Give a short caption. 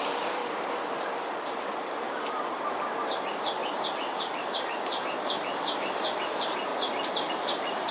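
Outdoor dawn ambience: a steady high-pitched insect drone.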